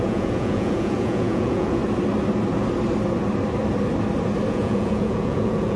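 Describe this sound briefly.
Steady mechanical drone of a fried-peanut seasoning and conveying line running, with an even low hum throughout.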